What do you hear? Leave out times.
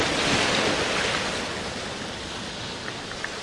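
Ocean surf: a rushing wash of noise that swells and fades slowly, with two louder swells.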